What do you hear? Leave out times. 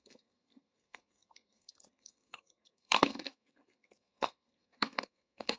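Chunks of chalk being bitten and chewed.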